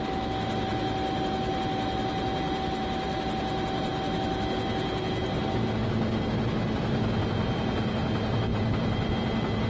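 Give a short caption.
Bell 212 Twin Huey helicopter running, its turbine whine over steady rotor noise.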